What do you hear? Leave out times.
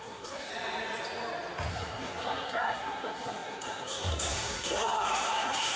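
A basketball bouncing repeatedly on a hardwood gym floor during play, with players' voices ringing through the large hall.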